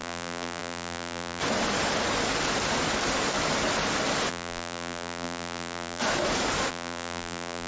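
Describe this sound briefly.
Steady rain falling: an even, constant hiss with a few slightly louder drop ticks.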